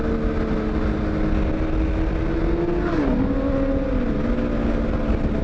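Motorcycle engines running at road speed, their pitch dropping in two steps around the middle, over a steady rumble of wind on the microphone.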